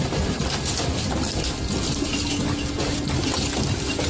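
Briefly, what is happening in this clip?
Household objects rattling and clinking in a cluttered room: a dense run of irregular clicks and knocks.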